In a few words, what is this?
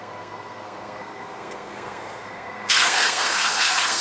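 compressed gas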